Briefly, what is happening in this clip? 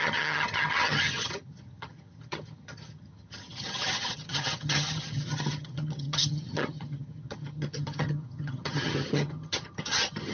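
Handling noise from unpacking a DeWalt DWE7485 table saw.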